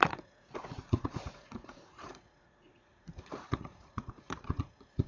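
Irregular clicks and knocks of a computer mouse being worked at a desk, with a noisy rustle lasting over a second starting about half a second in.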